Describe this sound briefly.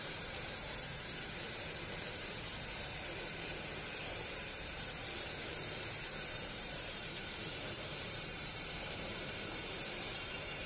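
A steady hiss, strongest in the high end, with a few faint clicks and taps of a metal wrench on the stainless steel machine frame.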